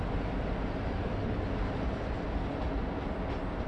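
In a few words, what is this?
electric train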